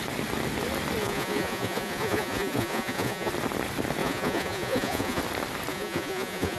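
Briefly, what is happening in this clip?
Heavy rain falling steadily on forest foliage and a wet gravel track: a dense, even hiss full of small drop ticks.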